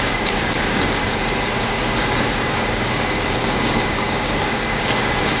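Soldering iron working on a circuit board: a few faint clicks and scratches of the tip, mostly in the first second, over a steady faint high whine.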